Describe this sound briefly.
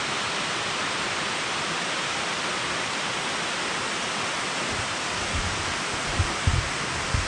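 Steady rushing outdoor noise, even and unbroken.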